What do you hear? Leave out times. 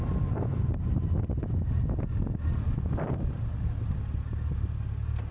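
2018 Yamaha FJR1300's inline-four engine running at steady road speed, with wind rushing over the microphone.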